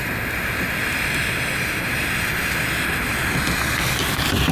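Small handheld gas torch running with a steady hiss as it melts plastic welding rod into a split in a plastic kayak hull. A few faint clicks come near the end.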